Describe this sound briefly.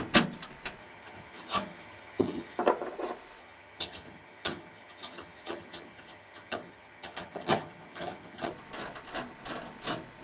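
A graphics card being fitted into a PC: irregular clicks, knocks and scraping of plastic and sheet metal as the card is pushed into the motherboard's AGP slot and its metal bracket is seated in the case.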